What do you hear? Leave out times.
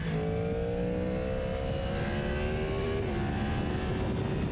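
Yamaha MT-10's crossplane inline-four engine on its stock exhaust, running under load and revving up and down: its pitch climbs under acceleration and drops back at gear changes or when the throttle is eased, several times over.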